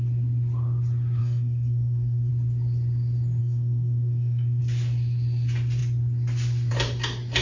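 A 52-inch ceiling fan's motor running at speed with a steady low hum. Near the end come a few clicks and rustles as a hand reaches up to the fan's pull chain.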